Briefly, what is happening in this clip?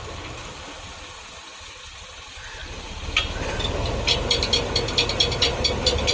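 Tractor engine running and turning a belt-driven tubewell pump through a flat belt, with a fast rattle of clicks from the belt drive.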